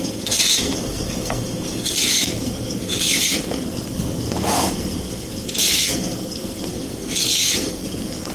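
Vegetable peeler scraping the skin off a raw carrot: about six separate short rasping strokes, roughly one every second or so.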